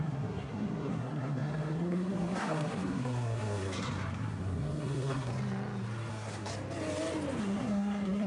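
A group of modified cars driving past one after another, several engine notes overlapping and rising and falling as they rev and change gear, with a few sharp pops.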